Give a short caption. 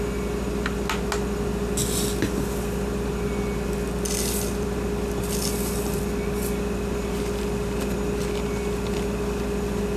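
Loose-leaf tea being scooped with a wooden spoon from a glass jar onto a wooden tray.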